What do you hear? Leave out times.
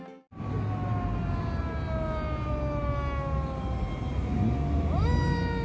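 Fire engine and ambulance sirens wailing as the units respond along a road.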